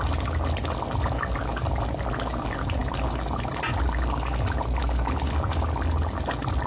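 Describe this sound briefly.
Pot of chicken-foot and shrimp curry with potatoes boiling, a steady bubbling and popping of the thick sauce.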